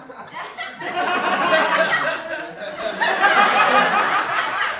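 Children laughing, loudest in the second half.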